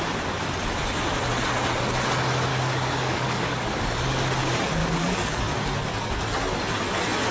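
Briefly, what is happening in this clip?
Multiple outboard motors on center-console boats running at speed through choppy inlet water, with wind and surf.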